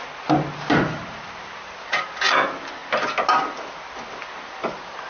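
Metal parts at a round baler's roller bearing mount being handled: a series of separate short clunks and scrapes as the bracket on the side plate is worked by hand, the loudest about half a second in and again about two seconds in.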